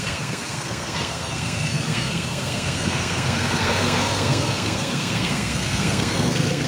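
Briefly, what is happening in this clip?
Slow city street traffic: cars, motorcycles and trucks running past with their engines humming steadily.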